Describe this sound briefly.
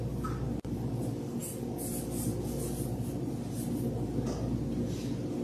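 Steady low hum with scattered soft rustles and shuffles of people moving.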